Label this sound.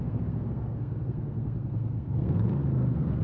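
car engine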